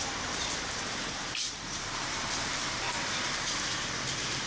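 Steady street noise of cars passing on the road, with a brief sharp crackle about one and a half seconds in.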